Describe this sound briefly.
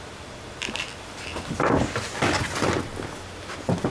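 Rustling and crinkling of a paper gift bag and packaging being rummaged through, with a few light clicks and knocks.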